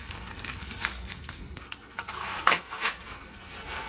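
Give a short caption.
Corrugated cardboard and paper wrapping rustling and crinkling as a package is unwrapped by hand, with a few sharp crackles along the way.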